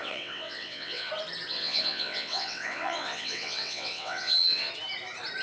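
Many caged songbirds singing and chirping over one another, with a loud high whistle just before the end.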